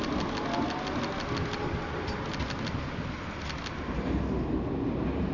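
Croydon tram moving off, a steady low rumble with a faint motor hum and a quick run of regular ticks. About four seconds in the ticks stop and only the low rumble of the running tram remains.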